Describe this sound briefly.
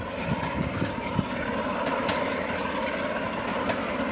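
Class 47 diesel locomotive's Sulzer engine running steadily under power as it hauls a train of Mk1 coaches away along the line, with the rumble of wheels on the rails.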